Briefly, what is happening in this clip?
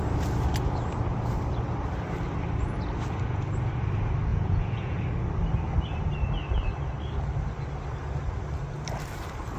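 Steady wind rumble on the microphone by open water, with a few faint bird chirps and occasional small clicks from handling a spinning rod and reel.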